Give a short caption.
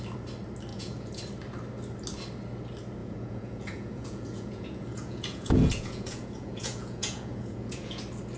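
Dishes and cutlery handled at a table: scattered small clinks and rustles.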